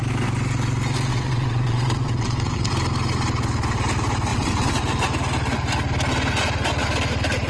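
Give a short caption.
CFMOTO CForce 450L ATV's single-cylinder engine running steadily, a loud low chug.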